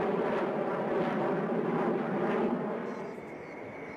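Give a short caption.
Jet noise of Concorde's Olympus 593 turbojets as the airliner flies past low.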